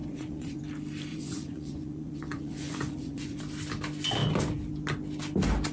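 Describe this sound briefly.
Puppies gnawing and tugging a rubber chew toy on a dog bed: faint scattered clicks and rustles over a steady low hum.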